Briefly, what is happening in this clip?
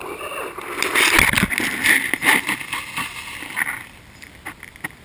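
Close-up handling and slushy snow noise on an overturned RC buggy's onboard camera.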